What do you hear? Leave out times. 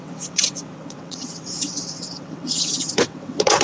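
A bone folder rubbed along kraft cardboard to press glued strips flat: short scraping strokes.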